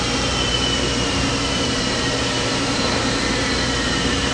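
Steady background hum and hiss of a workshop room, with faint high whining tones that drift slowly in pitch. No distinct clicks or knocks from the vise parts stand out.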